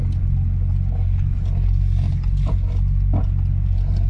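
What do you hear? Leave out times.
Car engine and road noise heard from inside the cabin while driving on a mountain road: a steady low drone.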